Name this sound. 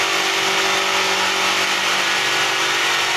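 jigsaw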